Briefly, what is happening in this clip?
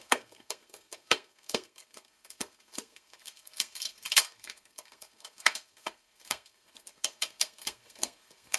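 A European ground squirrel's claws scratching and picking at sticky tape on a wall: a rapid, irregular run of sharp clicks and scrapes.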